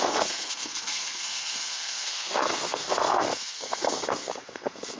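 Snow shovel scraping across a paved path and pushing snow, in one bout near the start and another about two and a half seconds in, with a few shorter scrapes after.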